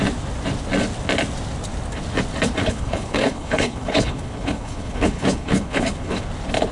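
A beaver gnawing on wood: an irregular series of short bites and scrapes, a few a second.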